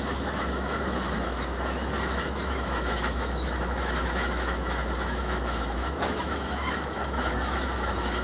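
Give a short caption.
A tracked earthmoving machine working: its diesel engine runs steadily while its steel crawler tracks squeal and clank.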